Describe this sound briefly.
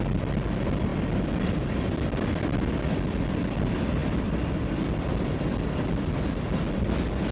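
Freight train's covered hopper cars rolling past close by: a steady low rumble of wheels on rail mixed with wind buffeting the microphone.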